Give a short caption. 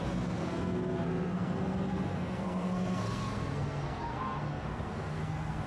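A convoy of road-race cars and escort vehicles driving past one after another with their engines running.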